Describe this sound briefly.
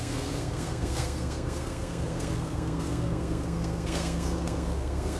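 A steady low hum, with a few faint clicks and rustles of hands working at a wheel hub.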